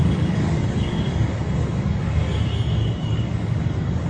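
A train crossing a railway bridge: a steady low rumble with a constant hiss above it and a few faint high squeals.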